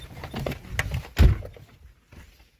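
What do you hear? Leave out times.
Car doors being shut.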